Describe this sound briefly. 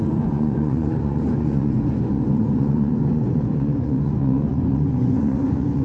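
A field of limited late model stock cars racing together, several V8 engines running hard at once, their pitch rising and falling as the cars pass and work through the turns.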